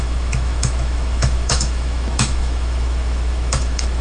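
Computer keyboard typing: faint, irregular keystrokes as a short line of code is entered, over a steady low hum.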